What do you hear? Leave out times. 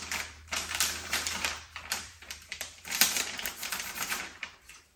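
Gift wrapping paper being handled by hand: crisp crinkling and crackling in long spells of dense small clicks, broken by short pauses.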